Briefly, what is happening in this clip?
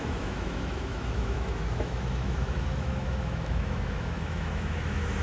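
Road traffic.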